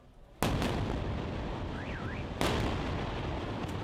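Airstrike explosions hitting a building: a sudden loud blast about half a second in, then a long rumble, and a second sharp blast about two seconds later. A faint rising-and-falling tone sounds through the rumble.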